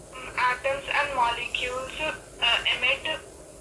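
A person speaking faintly in short phrases, the voice thin and cut off at top and bottom as if heard through a phone speaker: a student answering the teacher's question.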